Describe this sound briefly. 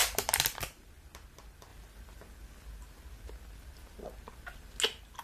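Close-miked ASMR eating of a blue hard-candy lollipop.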